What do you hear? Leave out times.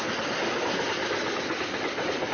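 Passenger train running past, its wheels clacking over the rail joints.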